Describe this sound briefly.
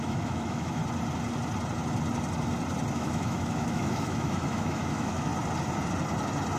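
KS 9300 combine harvester harvesting ripe rice, its diesel engine and threshing machinery running steadily and growing louder as it comes closer.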